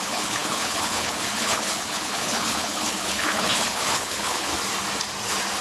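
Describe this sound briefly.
GX-E-CS2 portable 12-volt high-pressure air compressor (HPA pump) running with a steady mechanical drone and hum, its motor and small cooling fans going without pause.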